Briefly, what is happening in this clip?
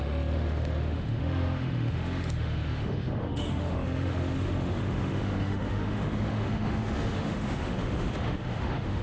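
Quad bike (ATV) engine running under way, its pitch rising and falling with the throttle, with wind noise on the microphone.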